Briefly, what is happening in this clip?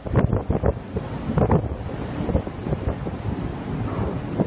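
Storm wind buffeting the microphone over the rush of heavy seas around a container ship.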